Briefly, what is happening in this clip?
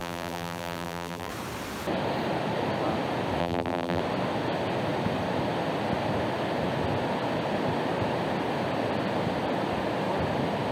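River water rushing over rapids, a steady, even noise.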